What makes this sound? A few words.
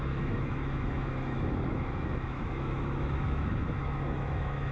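motorcycle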